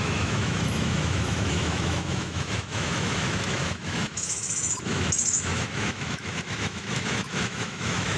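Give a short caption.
Motorcycle engine running at low speed in slow, dense street traffic, mixed with the steady drone of the motorbikes and jeepneys around it.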